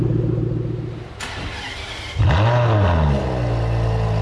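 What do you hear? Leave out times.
A string of supercar engines starting. A Shelby Mustang GT500's V8 catches and idles steadily.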